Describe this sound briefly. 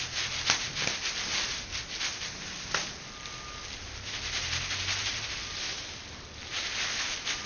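Angry cat yowling.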